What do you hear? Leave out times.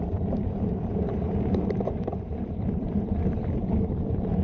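Mountain bike ridden fast over a dirt trail: a steady low rumble of tyres and air on the camera's microphone, with scattered clicks and knocks from the bike rattling over bumps.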